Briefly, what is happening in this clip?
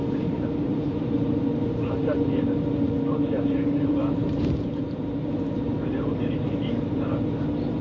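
Coach bus cabin noise while driving at speed: a steady engine drone and tyre and road noise heard from inside the bus, with small rattles and ticks.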